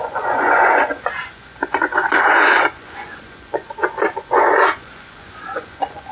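Hands handling cardboard packaging while a hobby knife cuts packing tape: a few short scraping rustles of cardboard and tape, with scattered sharp clicks and taps between them.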